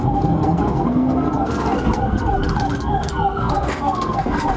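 Police car siren during a pursuit: a fast yelp of short falling chirps, about four a second, over a slower wail that rises and then falls. Road and engine noise run underneath.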